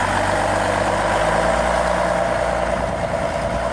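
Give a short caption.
Scania L113CLB city bus's rear-mounted six-cylinder diesel idling steadily.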